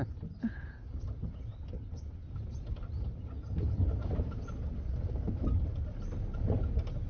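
Safari jeep driving down a forest track: a low, uneven engine rumble with scattered knocks and rattles.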